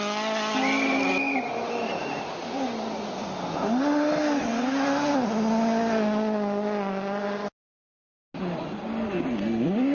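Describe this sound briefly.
World Rally Cars, among them a Ford Fiesta RS WRC with its 1.6-litre turbocharged four-cylinder engine, driving flat out on a snow stage. The engine pitch climbs and drops repeatedly with gear changes and lifts.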